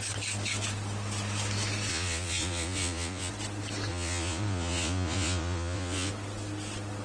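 Bristle brush scratching and swishing in irregular strokes as epoxy is spread over a wooden canoe deck plate and gunwale, over a steady low hum.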